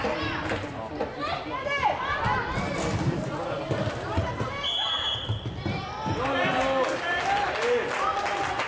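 Floorball game sounds in a large hall: players and spectators shouting, with clicks of sticks, ball and footsteps on the court floor. A short, steady, high whistle sounds about four and a half seconds in.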